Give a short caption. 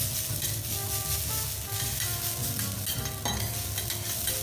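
Garlic rice frying on a steel teppanyaki griddle without added oil, sizzling steadily while two metal spatulas chop and turn it. The spatula edges scrape and tap against the steel plate many times.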